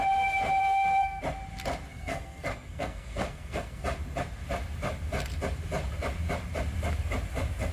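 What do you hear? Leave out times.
FS Class 740 steam locomotive pulling away.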